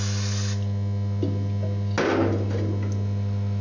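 Aerosol spray hissing as magnetic-particle suspension is sprayed onto the test bar, stopping under a second in, over a steady low electrical hum. About two seconds in, a single loud knock that rings off briefly.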